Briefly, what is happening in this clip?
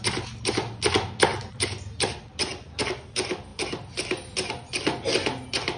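Kitchen knife rapidly chopping onion fine.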